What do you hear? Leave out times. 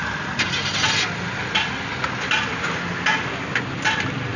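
Hand ratchet wrench clicking in quick runs as bolts on the hybrid battery pack's metal cover are undone, over a low steady hum.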